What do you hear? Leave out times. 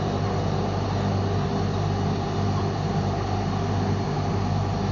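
Dust extractor running steadily, drawing through the hose of a sanding pad worked over primer on a car door.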